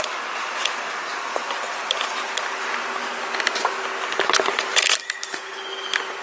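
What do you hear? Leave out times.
A kitten batting at a toy mouse on a string across a wooden floor: scattered sharp taps and clicks of paws, claws and toy on the boards.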